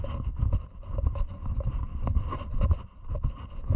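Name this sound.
footsteps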